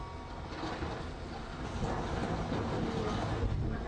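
Train rolling slowly through a station: a low running rumble with wheel clatter, a little louder in the second half.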